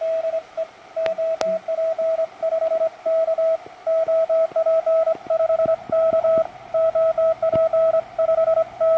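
Morse code from a QRP Labs QCX Mini CW transceiver: a single tone of about 700 Hz keyed on and off in dits and dahs, spelling out a CQ call.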